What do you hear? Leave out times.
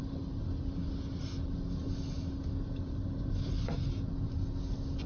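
Low, steady rumble of a car driving slowly, heard from inside the cabin.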